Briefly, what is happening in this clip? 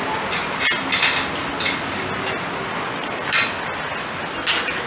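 Irregular metallic clicks and taps of steel lift-jack parts being handled while the hydraulic ram is fitted to the frame.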